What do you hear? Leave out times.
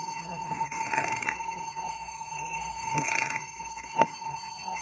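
Acer laptop beeping without pause during boot.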